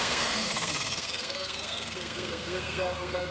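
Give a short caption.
Turbocharged diesel engine of a John Deere Super/Pro Stock pulling tractor at full throttle under the load of the sled, with a high turbo whine that climbs as it launches.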